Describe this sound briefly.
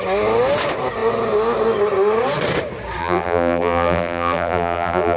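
Mazda 26B four-rotor twin-turbo rotary engine in a drift MX-5, revving hard, its pitch swinging up and down again and again as the car drifts, over tyre screech.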